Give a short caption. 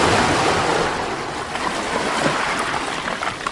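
Strong wind buffeting the microphone on an open beach: a steady rush of noise that swells and eases in gusts.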